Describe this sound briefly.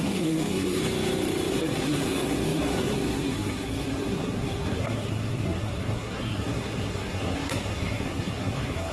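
Vehicle engine running over a steady low hum.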